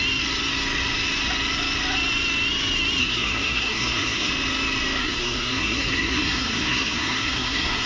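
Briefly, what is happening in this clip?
Whine of a radio-controlled crawler truck's electric motor and gears, heard through the truck's own onboard camera as it drives.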